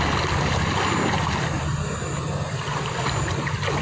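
Gentle sloshing and lapping of river water as people wade and swim through it.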